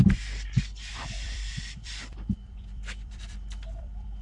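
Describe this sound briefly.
A can of expanding foam filler hissing in short repeated squirts.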